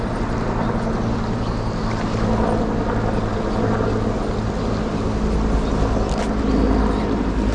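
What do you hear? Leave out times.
Mountain river rushing steadily over rocks, a loud even rush with a deep rumble underneath, with a few faint sharp clicks.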